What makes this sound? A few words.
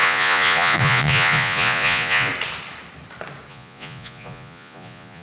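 applause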